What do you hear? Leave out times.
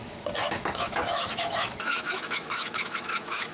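Metal spoon stirring and scraping in a nonstick wok, working gochujang loose in soy sauce and plum syrup, with clinks of the spoon against the pan.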